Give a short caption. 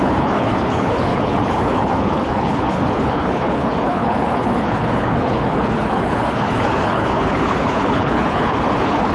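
Steady city road traffic: a continuous rush of passing vehicles with no single event standing out.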